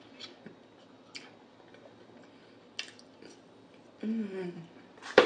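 Eating from a paper cup with a plastic spoon: small spoon clicks and soft chewing. About four seconds in there is a short hum that falls in pitch, then a sharp click near the end, the loudest sound.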